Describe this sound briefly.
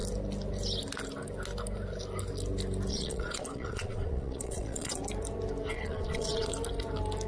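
Pomeranian chewing a raw duck foot, an irregular run of wet crunches as it gnaws.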